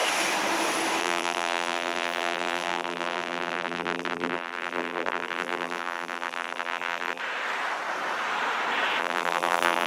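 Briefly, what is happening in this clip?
Freight train rolling by.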